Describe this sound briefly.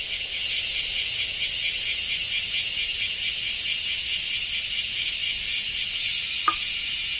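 Cicadas calling.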